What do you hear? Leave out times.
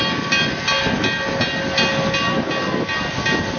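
Steam train moving past.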